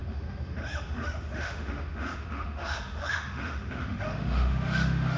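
A rapid series of short harsh animal calls, about two to three a second, starting about half a second in. A low steady hum joins near the end.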